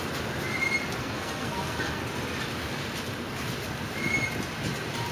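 Double-stack container train rolling past on well cars: a steady rumble of steel wheels on rail, with brief high wheel squeals about a second in and again past four seconds.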